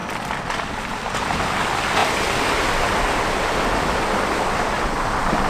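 Ford Kuga SUV driving slowly through a shallow ford, its tyres swishing and splashing through the water in a steady rush that grows from about one and a half seconds in.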